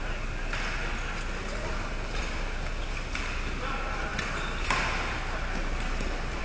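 Badminton rackets striking a shuttlecock in a doubles rally: a series of sharp hits, roughly one a second, the loudest about four and a half seconds in, over the chatter of a busy hall.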